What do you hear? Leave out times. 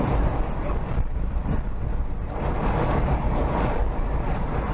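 Steady road and tyre noise with engine rumble from a car driving at highway speed, heard from inside the cabin.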